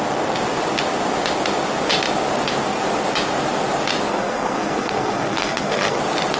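Electric bug zappers snapping as insects hit the charged grids: more than a dozen short, sharp cracks at irregular intervals, sometimes two or three close together, over a steady background hum.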